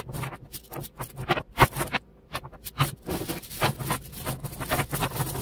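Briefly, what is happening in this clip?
Small neodymium magnet balls clicking and clattering in quick, uneven runs as strands of them are snapped down onto each other into flat hexagonal layers, with a few short pauses.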